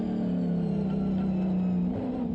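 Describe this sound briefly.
Sports sedan race car's engine heard from inside the cockpit, running loud under racing load. Early on the pitch drops and breaks as it slows for a corner. Later it climbs under hard acceleration, with two upshifts where the pitch falls back before rising again.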